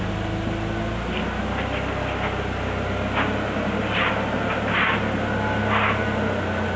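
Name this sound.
forklift engine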